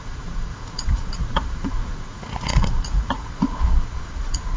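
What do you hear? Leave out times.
Irregular clicks of a computer mouse and keyboard, scattered unevenly, with a few low soft thumps among them.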